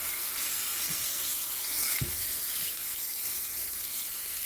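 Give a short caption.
Water poured into a hot stainless steel frying pan, sizzling steadily as it hits the steel and beads up into droplets.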